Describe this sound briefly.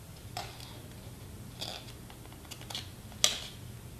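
A few scattered light clicks and taps from handling craft materials on a work surface, two of them sharper and louder than the rest, over a faint steady hum.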